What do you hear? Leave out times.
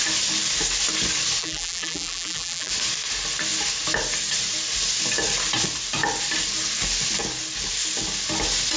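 Cauliflower florets, onion and peppers sizzling in hot oil in a steel pan. A spatula scrapes and knocks against the pan as they are stirred.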